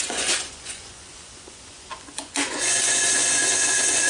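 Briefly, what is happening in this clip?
A few handling knocks and clicks.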